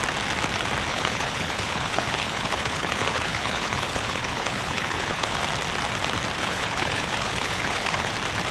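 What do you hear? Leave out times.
Steady rain falling on a tarp tent, an even patter with an occasional louder drop.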